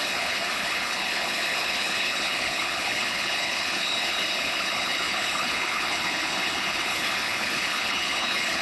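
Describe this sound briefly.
Electric kitchen hand mixer running at a steady speed with a single beater stirring paint in a small plastic cup, a steady motor whine.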